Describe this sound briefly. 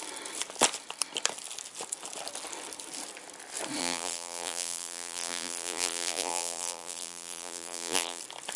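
Foil-faced bubble-wrap insulation sheet being handled and wrapped, crinkling and rustling with many irregular sharp crackles.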